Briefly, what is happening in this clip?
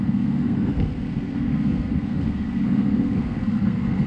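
A river boat's engine running steadily underway: a continuous low drone.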